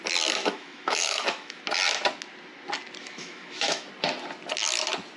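Ratchet wrench clicking in short runs, about half a dozen times with brief pauses between, as it runs down the bolts on a chrome valve cover.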